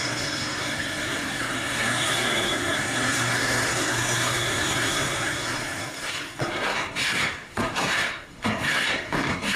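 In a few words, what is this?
hand tool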